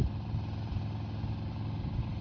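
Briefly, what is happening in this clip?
Asphalt sealcoat spray rig: an engine runs steadily under the hiss of sealer spraying from a hand wand.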